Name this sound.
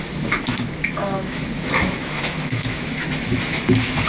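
computer mouse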